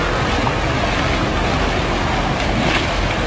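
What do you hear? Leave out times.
Steady rushing noise, even and unbroken, with no clear tone.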